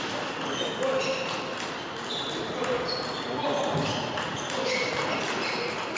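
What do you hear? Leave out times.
Celluloid-type table tennis balls clicking off rubber bats and bouncing on the tables in rallies, many irregular sharp pings overlapping from several tables in a large, echoing hall.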